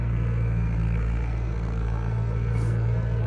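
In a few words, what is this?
tractor engine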